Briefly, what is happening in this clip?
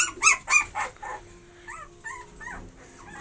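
A litter of young puppies crying in high-pitched, wavering whines and squeals, several at once.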